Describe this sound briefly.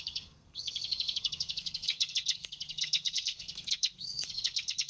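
Ciblek, a prinia, singing its rapid drilling trill ('ngebren').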